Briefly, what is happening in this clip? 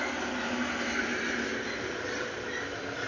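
Freight train of covered sliding-wall wagons passing on the main line.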